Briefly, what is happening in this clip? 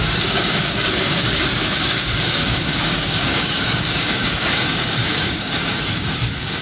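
Heavy rain and strong tornado winds: a dense, steady rush of noise, with gusts buffeting the microphone now and then.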